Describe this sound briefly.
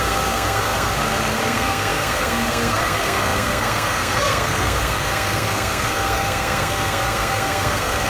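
Electric hair clipper running steadily while it is worked up the back of the neck and head.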